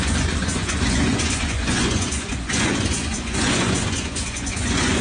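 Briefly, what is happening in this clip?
Carberry Double Barrel 1000 V-twin engine, built from two Royal Enfield 500cc cylinders on a new crankcase, running on a test stand. It idles steadily.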